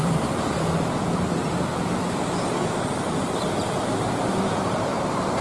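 Steady hum of road traffic, a continuous low rumble with no distinct single event.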